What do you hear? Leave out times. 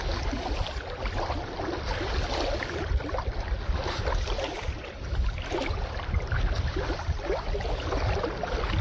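Wet magnet-fishing rope being hauled in hand over hand through gloved hands: a continuous scratchy rustle dotted with small ticks, over a steady low rumble of wind on the microphone.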